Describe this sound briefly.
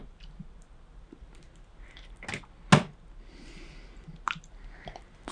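A person eating rice porridge off a wooden spoon: wet mouth smacks and sharp clicks at irregular intervals, about six of them.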